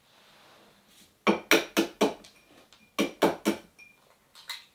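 Sharp knocks and clinks of kitchenware: four quick strikes, then three more about a second later, and a couple of lighter taps near the end.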